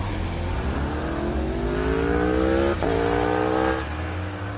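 Motorcycle engine accelerating with its note climbing, a quick upshift about two and a half seconds in, then the throttle closes about a second later and the engine note drops back and eases away.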